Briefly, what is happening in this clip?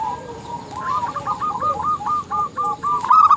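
Female zebra dove (perkutut) calling.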